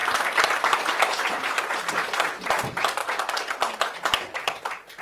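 Audience applauding: dense clapping that begins at full strength, then thins out and fades near the end.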